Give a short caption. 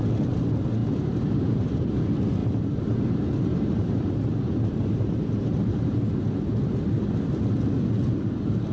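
Steady, loud rumble inside the cabin of a Boeing 737-800 rolling out on the runway after touchdown: its CFM56 jet engines and the wheels on the runway.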